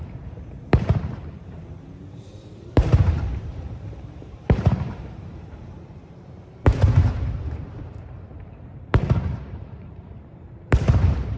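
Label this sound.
fireworks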